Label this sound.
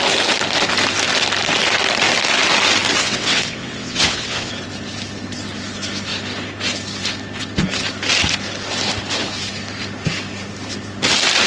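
plastic bag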